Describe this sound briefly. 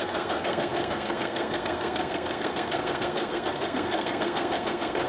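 Brother SQ9130 computerized sewing machine stitching a row of decorative hearts.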